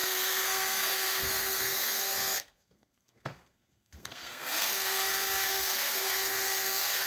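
Cordless drill running steadily as it bores a hole into a riding-mower tire. The motor stops for about two seconds near the middle, then spins back up and runs on.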